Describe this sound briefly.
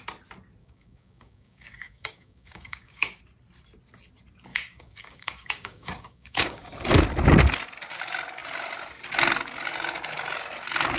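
Electric spinning-butterfly cat toy.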